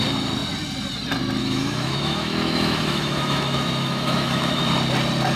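Side-by-side UTV engine working hard as the machine pushes slowly through deep mud. The engine note drops briefly about half a second in, climbs back up, then holds steady under load.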